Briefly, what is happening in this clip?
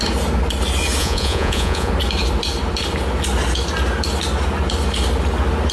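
Wooden chopsticks scraping and clicking against a bowl in quick, irregular strokes as the last rice is shoveled into the mouth, over a steady low hum.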